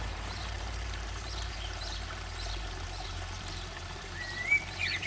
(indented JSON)
{
  "title": "Greystoke, Cumbria, UK - Johnby spring morning",
  "date": "2013-06-06 08:15:00",
  "description": "I woke up to hear the lovely sound of birds outside in the trees. I opened the window, and then the sound of those birds mixed with the din of the fountain in the garden mingled together while I stood and listened. There was a pheasant too. Naiant X-X microphones with little windjammer furries, and Fostex FR-2LE",
  "latitude": "54.69",
  "longitude": "-2.88",
  "altitude": "253",
  "timezone": "Europe/London"
}